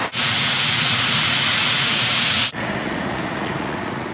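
Large transport helicopter taking off at close range: a loud, steady rush of rotor wash and turbine noise over a low throbbing hum. A little under three seconds in it cuts off abruptly, and a quieter, lower engine sound goes on until near the end.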